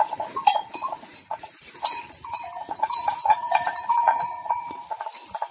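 A herd of domesticated mithun (gayal) moving through scrub, with a bell clinking irregularly, each clink ringing briefly, over rustling brush.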